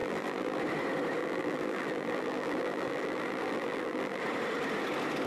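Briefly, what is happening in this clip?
Ridable miniature park-railway train running along its track: steady running noise of the small train and its wheels on the rails.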